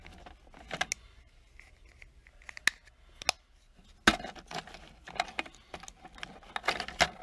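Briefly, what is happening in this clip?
Tools and small objects in a tool chest drawer clicking and knocking as they are handled and moved about: scattered sharp clicks.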